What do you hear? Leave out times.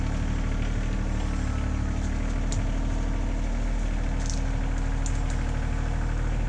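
Kioti CK2610 compact tractor's three-cylinder diesel engine running steadily.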